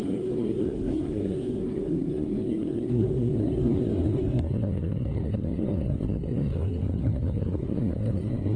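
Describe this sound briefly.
Motorcycle engine heard from on board while riding.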